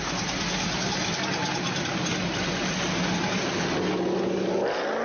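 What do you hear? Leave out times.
Engine of a 1930 hot rod pickup truck idling steadily.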